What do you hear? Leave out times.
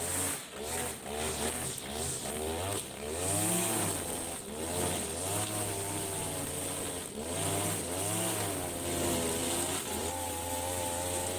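Husqvarna 542RBS backpack brush cutter's 42cc two-stroke engine running hard as its nylon line cuts through thick, tall grass, the engine pitch repeatedly dipping and rising as the line bites into the grass and frees up.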